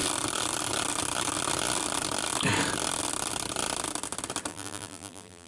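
Hand-spun prize wheel clicking rapidly as it spins, the clicks slowing and spacing out until the wheel comes to rest about five seconds in. A brief sliding squeak comes about two and a half seconds in.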